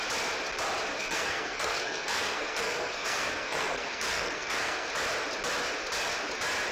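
Air (pneumatic) forging hammer pounding a glowing hot steel workpiece on its anvil: loud, heavy blows in a steady rhythm of about two a second.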